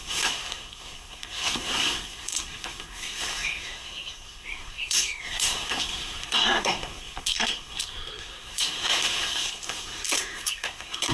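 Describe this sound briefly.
Norbar torque wrench being worked on engine bolts: irregular sharp ratchet clicks and metal clinks of the socket and tool, with a few louder knocks scattered through.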